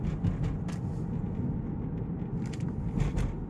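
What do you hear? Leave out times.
Kia car's engine and road noise heard from inside the cabin while driving: a steady low rumble. A few short knocks or clicks come through, the loudest late on.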